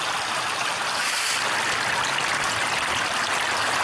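Water of the Médicis Fountain trickling and splashing steadily into its pool, briefly a little louder about one and a half seconds in.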